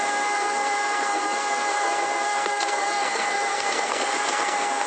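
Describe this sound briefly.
Long-tail boat engine running at a steady speed, sped up with the picture so that it sounds as a constant high-pitched drone over a steady hiss.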